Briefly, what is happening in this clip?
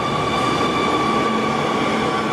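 A Chinese CRH high-speed electric train running along a station platform.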